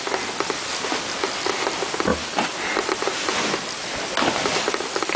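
Clothes rustling as they are handled and moved about in a plastic laundry basket, with a few soft knocks.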